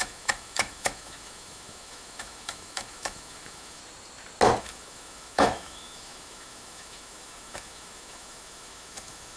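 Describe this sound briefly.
Machete striking bamboo on a wooden log.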